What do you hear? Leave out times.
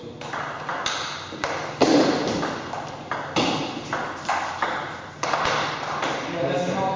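Table tennis rallies: a ball being hit back and forth, making quick runs of sharp clicks as it strikes the bats and the table, with short gaps between points.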